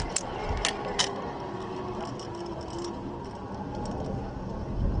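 A few sharp metallic clicks and clinks in the first second or so as carabiners and a zipline trolley are handled on the steel cable, then a steady background with wind buffeting the microphone.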